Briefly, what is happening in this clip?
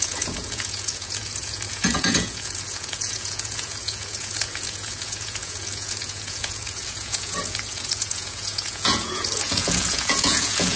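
Sliced onion, garlic, ginger and chilli sizzling in hot oil in a wok, stirred with a metal spatula that scrapes and clinks against the pan.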